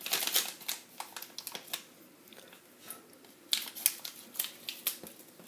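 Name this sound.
plastic packet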